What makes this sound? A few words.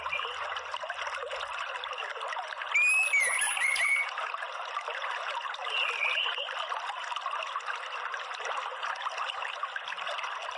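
thrush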